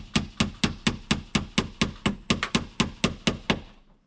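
A hammer striking nails in quick, even blows, about four a second, stopping just before the end.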